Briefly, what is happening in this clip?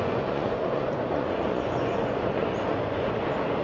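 Freight train of autorack cars rolling past, a steady, unbroken rumble of wheels on rail.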